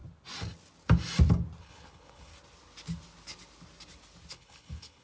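Handling noise from a handheld phone being moved about: rubbing, two heavy thumps just over a second in, then scattered light clicks and knocks against wood.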